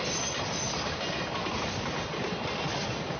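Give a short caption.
JR Freight EF210 'Momotaro' electric locomotive hauling a long container freight train past: a steady rumble and clickety-clack of wagon wheels over the rail joints.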